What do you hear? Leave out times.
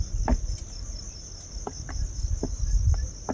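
Insects chirring steadily in a continuous high-pitched drone.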